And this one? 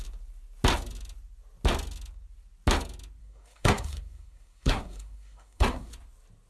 Made this sound only using my hands to bang the downstairs window at a bookstore called Nerman's Books and Collectibles on Osborne Street.